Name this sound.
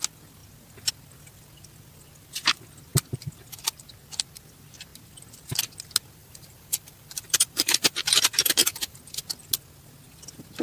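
Lego bricks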